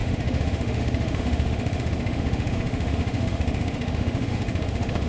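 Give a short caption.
An engine running steadily, a constant mechanical drone that does not change.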